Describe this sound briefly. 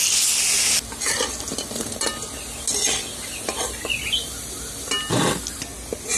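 Gram-flour and fig fritters sizzling in hot oil in a steel wok.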